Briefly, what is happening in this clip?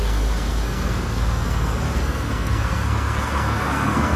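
Road traffic: vehicles passing one after another with engines running and tyre hiss rising and fading.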